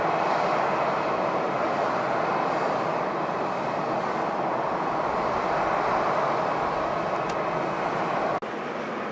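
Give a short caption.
Jet engines of a taxiing airliner running steadily, a loud even roar with a faint high whine.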